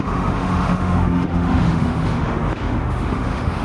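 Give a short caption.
Street traffic noise: a motor vehicle engine running with a steady low hum over road noise.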